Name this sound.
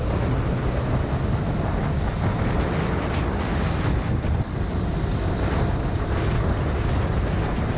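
go-kart engine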